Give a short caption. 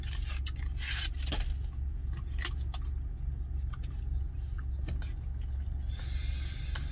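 Small handling sounds of a paper instant-noodle cup and wooden disposable chopsticks: a few sharp clicks and scrapes.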